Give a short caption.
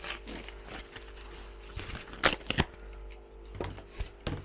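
Cardboard being cut into strips by hand.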